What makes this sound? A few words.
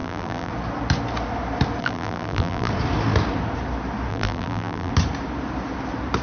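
soccer ball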